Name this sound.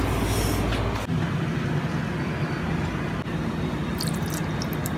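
machine hum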